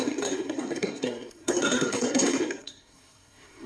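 A metal beater stirring a cornflour and water slurry in a ceramic bowl, scraping and clinking against the bowl in two bouts, stopping about three seconds in.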